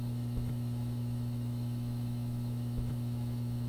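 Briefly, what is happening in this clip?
A steady low hum.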